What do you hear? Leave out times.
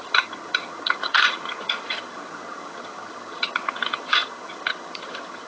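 Light plastic clicks and taps of a small screwdriver working the screws in a toy mini hovercraft's plastic shell.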